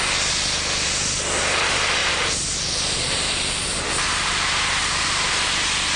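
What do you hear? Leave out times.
Steam locomotives 2705 and 3642 venting steam at track level from their cylinder drain cocks.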